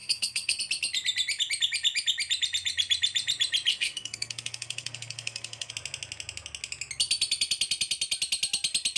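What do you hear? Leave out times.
Masked lovebird's long 'ngekek' trill.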